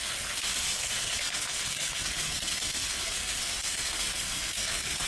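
Heavy rain falling with small hail: a steady hiss of rain broken by many sharp, irregular ticks of hailstones striking hard surfaces.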